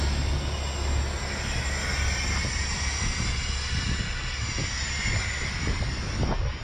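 Compressed air hissing steadily out of the rig's air-ride bags as they are dumped to lower it, starting suddenly and easing off near the end. Under it, the truck's diesel engine idles with a low steady rumble.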